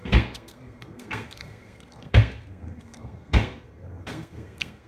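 Drawers of a dresser being opened and pushed shut: three loud knocks, about two seconds and then one second apart, among lighter clicks and rummaging.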